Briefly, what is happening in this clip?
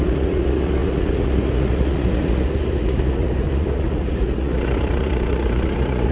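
Go-kart engine running at speed, heard onboard, its pitch rising and falling as the kart brakes and accelerates through corners and straights, over a dense, steady rush of noise.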